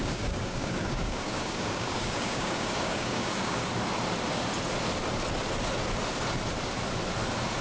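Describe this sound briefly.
Hurricane wind blowing hard, a steady loud rush of noise, with wind buffeting the microphone.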